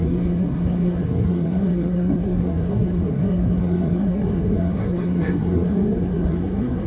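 Jet airliner engines running steadily, heard from inside the passenger cabin as a constant low hum with a rumbling background.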